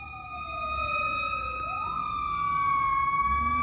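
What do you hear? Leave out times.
Fire apparatus sirens wailing on the move, several tones sliding slowly down and up and crossing one another.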